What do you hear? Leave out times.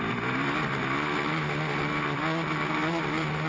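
Yamaha 450 quad's single-cylinder four-stroke engine at race pace, its pitch rising and falling continuously as the throttle is worked on and off.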